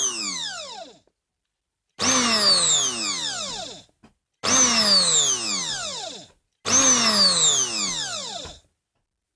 Sound effects > Vehicles
recorded at mobil phone
blender, machine, phone